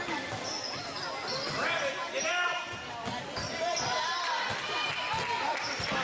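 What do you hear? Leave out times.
Basketball game in an echoing gym: a ball being dribbled on the hardwood court, with voices of players and spectators calling out throughout.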